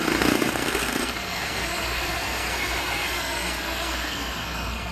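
Electric hand beater running steadily as it beats a thick whipped-cream mixture for homemade ice cream, with a momentary break just after the start.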